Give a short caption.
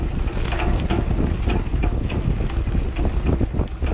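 Wind buffeting a GoPro camera's microphone on a mountain bike ridden at speed, over the steady noise of knobby tyres on a dirt fire road and the bike rattling on the bumps.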